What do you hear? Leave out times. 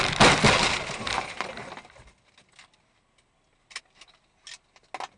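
A bus crash.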